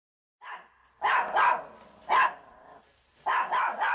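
A dog barking in short, sharp barks, starting about half a second in: a single bark, then a pair, one more, and three quick barks near the end.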